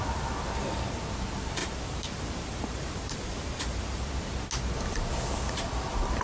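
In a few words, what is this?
clicks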